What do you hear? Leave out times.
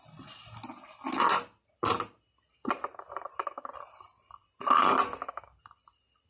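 A metal presser foot being fitted onto an industrial sewing machine: a few sharp metallic clicks and knocks, with light rustling between them.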